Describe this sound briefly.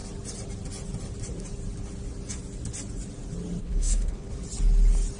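Felt-tip marker writing on paper: faint, scattered scratchy strokes.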